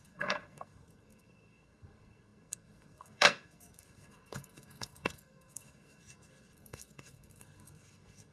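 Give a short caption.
Stacked thin metal bangles clinking against each other on a moving wrist.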